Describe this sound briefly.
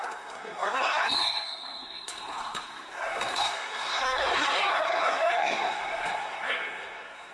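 Basketball game play in a large echoing gym: a ball bouncing on the court and overlapping, unclear shouts of players and spectators.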